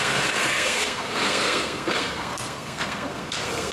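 A soft rustling hiss lasting about two seconds that fades away, followed by a few faint clicks.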